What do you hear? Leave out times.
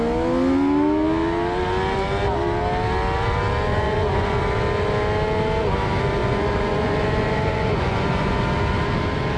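A superbike's inline-four engine accelerating hard under full throttle, its note climbing through several upshifts. It holds at high revs near top speed against heavy wind rush.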